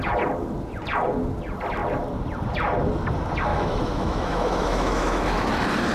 Visé, Belgium - Bridge cable
There's very much wind this morning. A cable of the bridge makes some strange sounds. I tried a recording but it was difficult with the wind pushing me, and I was alone. As it's an interesting place, I will come back with friends in aim to record this good bridge during a tempest. Friends will help me with a big plank, protecting microphones from the wind.
20 January 2018, 10:30